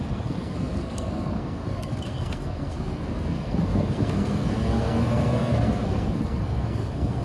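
Street traffic: a steady low rumble of road vehicles, growing louder as a motor vehicle passes close about three and a half to five and a half seconds in.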